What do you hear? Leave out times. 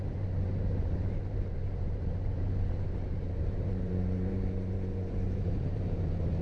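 Suzuki GSX-R1000 K7 inline-four engine running at a steady cruise while riding.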